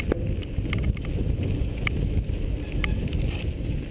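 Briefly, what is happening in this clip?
Wind buffeting the microphone of a moving action camera, a steady low rumble, with many scattered clicks and knocks from the camera jolting along a rough dirt trail.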